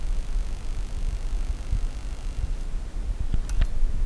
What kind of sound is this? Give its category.
Sound effects > Objects / House appliances